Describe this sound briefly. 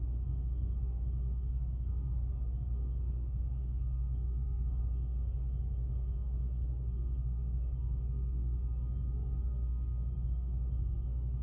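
Steady low rumble of an idling truck engine, unchanging throughout, with a faint steady high whine over it.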